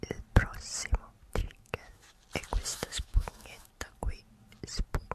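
Close-up whispering into a Blue Yeti microphone, broken by irregular sharp clicks, a few a second, with a couple of short breathy stretches.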